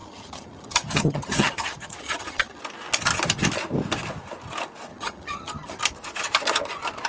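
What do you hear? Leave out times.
Scissors snipping and cutting through a thin plastic milk bottle, with the plastic crackling and crinkling as it is cut and bent. Several dull knocks as the bottle is handled against the table.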